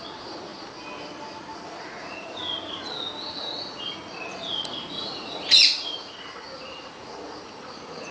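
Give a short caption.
Parakeets calling.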